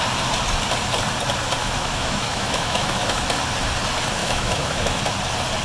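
Hornby OO-scale model train's coaches rolling along the track: a steady whir with faint scattered clicks from the wheels on the rails.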